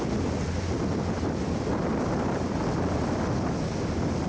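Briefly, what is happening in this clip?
Double-stack intermodal freight cars rolling past over a railroad bridge: a steady, loud rumble of steel wheels on rail.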